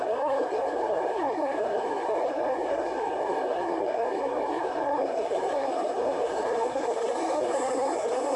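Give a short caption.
Remote-control dump trucks running, giving a steady engine-like drone.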